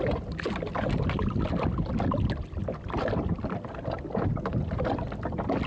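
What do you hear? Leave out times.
Wind on the microphone and water noise aboard a small wooden outrigger canoe, with many irregular knocks and clicks from the hull and fishing tackle while a fish is played on a light spinning rod.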